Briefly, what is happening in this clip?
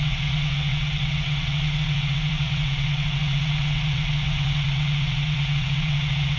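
Single-engine light airplane's piston engine and propeller running steadily in flight: a strong, even low drone with a steady hiss above it.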